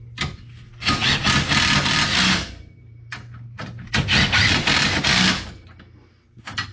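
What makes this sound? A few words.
power driver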